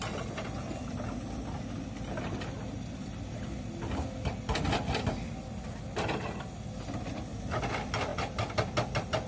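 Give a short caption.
Sumitomo SH130 crawler excavator's diesel engine running under load while it digs stony ground.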